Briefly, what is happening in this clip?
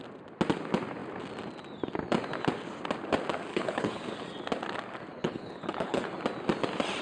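Fireworks going off continuously: a dense barrage of bangs and crackles from many aerial shells and firecrackers at once.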